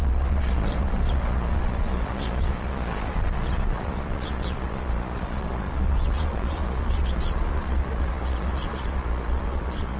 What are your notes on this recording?
koepenicker, ufer, bank, river, fluss, spree